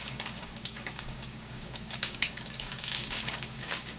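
Plastic zip-top freezer bag crinkling and crackling in irregular bursts as it is handled and pressed shut, with beef and marinade inside.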